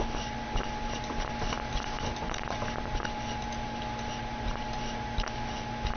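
Computer mouse clicking: single sharp clicks every second or so, with a quick run of clicks about two and a half seconds in, over a steady hum.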